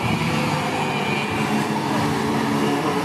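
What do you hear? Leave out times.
Several racing karts' two-stroke engines buzzing together as a pack passes through the corners, their overlapping notes rising and falling with the throttle.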